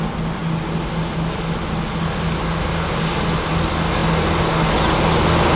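Class 52 'Western' diesel-hydraulic locomotive D1015, with twin Maybach V12 diesel engines, running steadily as it approaches at the head of a train. Its low drone grows steadily louder.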